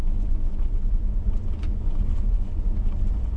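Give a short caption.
Chevrolet V8 car cruising steadily on a gravel road: a steady engine drone under a low rumble from the tyres on the gravel.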